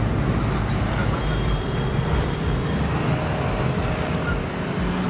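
Road traffic: a steady din of passing vehicle engines and tyres.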